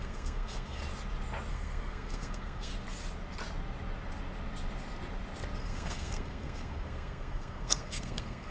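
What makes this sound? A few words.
book pages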